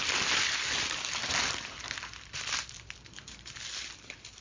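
Plastic bags of diamond painting drills crinkling as they are handled, loudest in the first couple of seconds and dying away toward the end.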